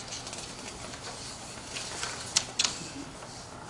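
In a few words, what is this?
room tone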